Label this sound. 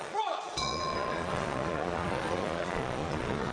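boxing bell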